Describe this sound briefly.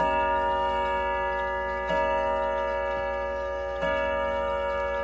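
Howard Miller Jennison triple-chime wall clock (model 612-221) striking the hour on its chime rods.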